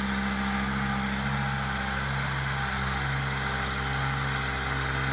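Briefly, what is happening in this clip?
Ventrac 4500Z compact tractor's diesel engine running at a steady speed while the tractor drives and carries a log in its grapple, a constant low drone.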